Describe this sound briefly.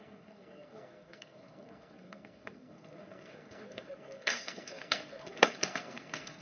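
Steel swords and plate armour in a bout of armoured knightly combat.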